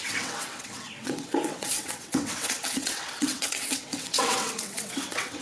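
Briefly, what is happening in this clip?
Irregular light taps, clicks and paper rustling as small paper-cased atom bomb crackers are wrapped, pasted and set down by hand on a wooden board.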